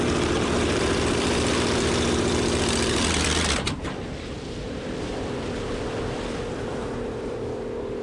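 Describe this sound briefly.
Homemade drag race boat's engine running hard at speed, the pitch rising and falling a little, with water and wind rushing past.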